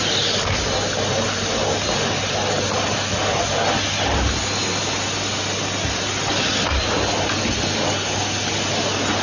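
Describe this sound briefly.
Numatic Henry tub vacuum cleaner running steadily, a constant airy hiss over a low hum as its floor tool sucks across carpet. A few sharp knocks sound through it.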